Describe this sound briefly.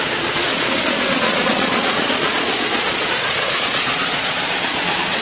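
Reading & Northern 2102, a 4-8-4 Northern steam locomotive, working very hard at full throttle, its exhaust at the stack roaring as it passes close by with its train.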